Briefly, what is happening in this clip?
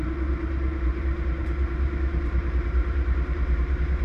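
Front-loading washing machine on its spin cycle, heard from inside the spinning drum: a heavy steady rumble with a motor whine that rises slowly in pitch as the drum gathers speed.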